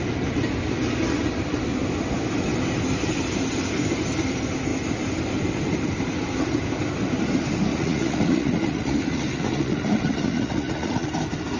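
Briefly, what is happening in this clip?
Electric commuter trains rolling past on the tracks at a junction, with a steady rumble and wheels clacking over rail joints and points.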